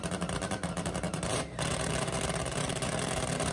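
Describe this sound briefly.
Top Fuel nitro-burning drag motorcycle engine running steadily at idle on the starting line. It is loud and even.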